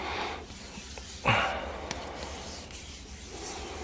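Hands rubbing and handling a wooden knife handle, with a short, louder scrape about one and a half seconds in and a small click just after.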